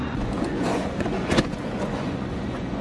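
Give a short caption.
Steady car noise.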